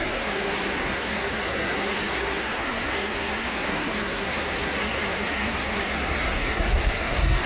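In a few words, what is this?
background noise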